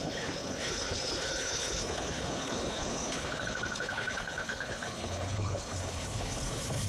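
Helicopter in flight, its engine and rotor noise a steady loud din. A few seconds in comes a fast run of short beeps, rising slightly in pitch, and a low rumble swells near the end.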